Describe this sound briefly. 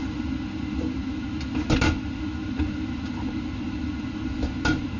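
Wooden spatula and chopsticks knocking against a stainless steel wok a handful of times while noodles are stir-fried.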